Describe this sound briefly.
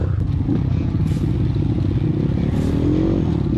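Trail motorcycle engine running under throttle while riding over a dirt and gravel track.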